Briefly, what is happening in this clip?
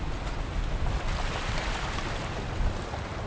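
Wind buffeting the microphone on open water, a fluttering low rumble.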